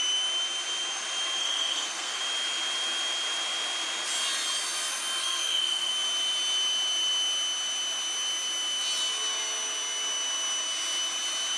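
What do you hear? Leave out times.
Rock&Rocker 8-1/2-inch dustless table saw with a 60-tooth blade running at speed with a steady high whine, ripping a board lengthwise.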